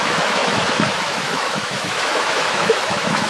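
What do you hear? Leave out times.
Wind buffeting the microphone over small waves lapping on a reservoir, a steady rushing noise with irregular low thumps.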